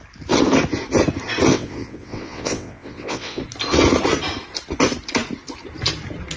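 Close-miked mouth sounds of eating: sucking, slurping and lip-smacking spicy sauce and meat off a bone held in the fingers, with chewing, in uneven wet bursts.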